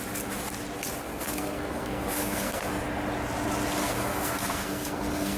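A steady mechanical hum at a fixed pitch, with a few scattered light clicks over it.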